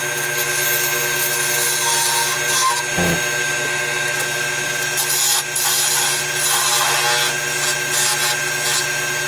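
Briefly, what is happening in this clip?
Wood lathe running with a steady motor hum while a hand-held turning tool cuts into the spinning spalted beech, shaping a lid's finial.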